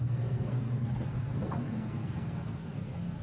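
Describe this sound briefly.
Drill press motor running with a steady low hum while the cutter works a hole in the cast body of a tractor diesel pump, recutting a stripped thread.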